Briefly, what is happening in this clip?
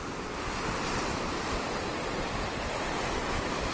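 Small waves breaking and washing up on a Lake Erie beach, a steady rush of surf mixed with wind rumbling on the microphone.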